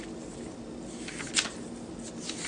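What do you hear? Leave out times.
Paper catalogue pages being flipped by hand: a few short rustles and flicks of paper.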